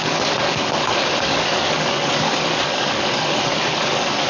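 Ground beef, onions and tomatoes sizzling and simmering in a hot pan: a steady, soft crackle, with a few light clicks in the first second.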